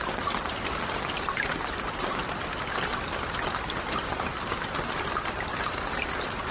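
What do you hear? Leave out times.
Steady rain falling on lake water: a dense, even patter with many small drops and scattered sharper drips.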